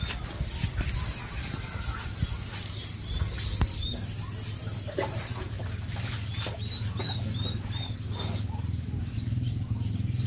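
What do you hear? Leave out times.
Small twig fire crackling and popping as it is lit and fed under a miniature cement stove.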